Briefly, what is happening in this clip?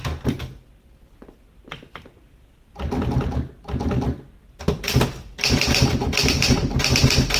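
Wide-carriage Olympia SG1 manual typewriter being typed on.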